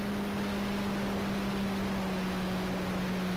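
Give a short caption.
Motor and propeller of a radio-controlled model aircraft heard from a camera on board: a loud, steady drone that shifts slightly up and down in pitch a few times, over a heavy hiss of wind and airflow.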